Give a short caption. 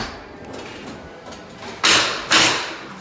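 Sharp construction strikes in a house being drywalled.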